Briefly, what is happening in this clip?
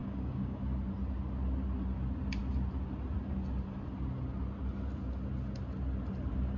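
Steady low machine hum, even in level.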